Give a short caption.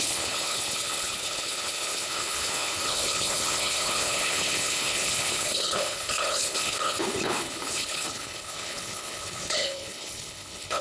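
A metal ladle stirring spinach and sweetcorn as they sizzle in a pressure-cooker pot: a steady sizzle.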